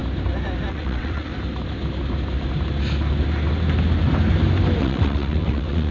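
Suzuki Carry's engine running at low speed as the truck moves slowly, a steady low hum that grows a little louder for a couple of seconds in the middle.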